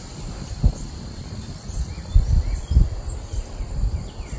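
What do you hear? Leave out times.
Outdoor ambience: birds chirping and giving short falling calls, over a faint steady high insect-like hum. Low rumbles of wind on the microphone come and go and are the loudest part.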